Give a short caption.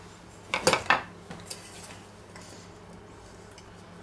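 Kitchen utensils clattering.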